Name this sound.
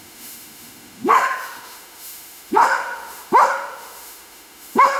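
dog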